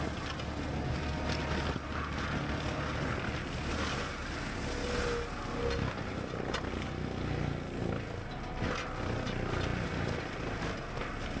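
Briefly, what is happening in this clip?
Cat 299D3 compact track loader running hard with its Fecon BlackHawk forestry mulcher head spinning, grinding brush and saplings into chips. A continuous heavy engine and drum drone, with a whine that drifts up and down in pitch and scattered sharp cracks of wood being struck.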